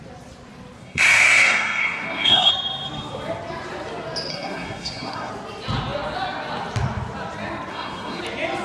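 Inside a gym during a basketball game, a loud buzzer sounds for about half a second around a second in, and a short high whistle follows a second later. Later a basketball thuds twice on the hardwood floor, against a steady murmur of voices from the benches and the crowd.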